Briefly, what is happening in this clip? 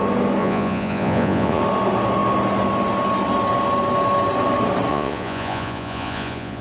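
Thermwood CNC router running a program without cutting: the spindle spins at 12,000 rpm and the gantry drives move the head, giving a steady machine whine that shifts and drops out briefly a few times.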